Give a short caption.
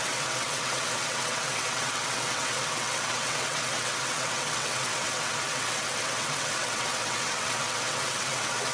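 A car engine idling steadily under a constant hiss.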